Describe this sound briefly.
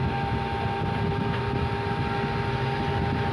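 A steady mechanical hum from a running motor: a low rumble with a few steady tones above it, and a few faint ticks.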